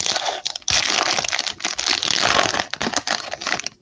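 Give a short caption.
Foil wrapper of a trading-card pack crinkling and tearing as it is pulled open by hand: a few light clicks.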